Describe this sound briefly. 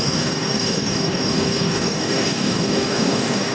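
Mini Talon FPV plane's brushless motor (Sunnysky 2216 KV1250) spinning an APC 9x6 propeller, heard through the onboard camera with a constant rush of airflow. A steady motor whine sits over the rush.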